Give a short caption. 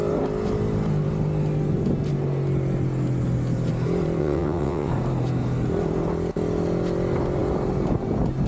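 Motorcycle engine running under way, its pitch drifting up and down slightly with the throttle.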